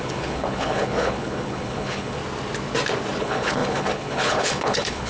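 Hands turning over a Swiftech Apogee Drive II CPU water block: plastic and metal rubbing, with small clicks and knocks as the parts shift. The sharpest knock comes about four and a half seconds in.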